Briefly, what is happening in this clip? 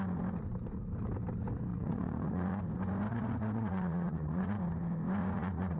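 Small 90 cc youth racing engine revving hard and easing off again and again.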